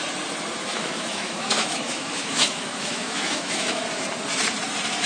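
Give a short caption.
Steady hiss, with mango leaves rustling and brushing close to the microphone several times.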